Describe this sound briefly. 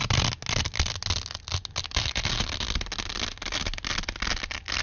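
Velcro hook-and-loop strips being ripped close to the microphone: a continuous crackly tearing with brief breaks.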